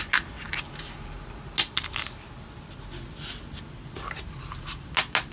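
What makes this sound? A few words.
clicks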